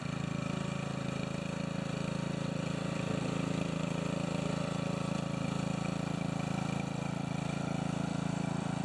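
Kohler Courage 20 hp engine of an Ariens riding lawn tractor running steadily while the tractor is driven across grass.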